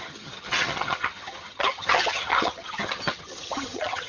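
A hooked whitefish thrashing at the surface of an ice-fishing hole: irregular splashes of water, growing louder and busier about halfway through.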